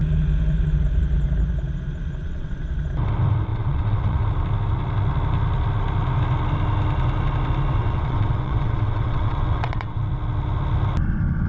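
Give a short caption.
Gyroplane engine and rotor running steadily in flight, heard inside the enclosed cockpit as a constant drone; the sound changes abruptly a few times.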